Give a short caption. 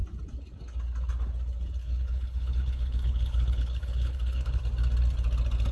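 A 1977 Chevrolet C65 grain truck's engine runs steadily while the dump box is raised on its hoist.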